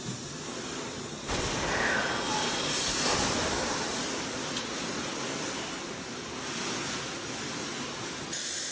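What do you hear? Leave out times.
Tire-retreading machinery and air tools.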